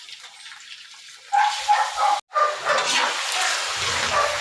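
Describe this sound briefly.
Ginger, garlic and onion sizzling in hot oil in an aluminium wok, later squid frying, while a metal spatula stirs and clinks against the pan.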